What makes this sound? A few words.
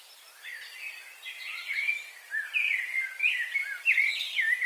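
birds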